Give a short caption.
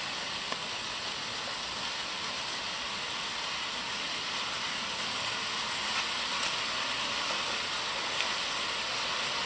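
HO scale model freight train rolling along sectional track, a steady hiss of small wheels on the rails.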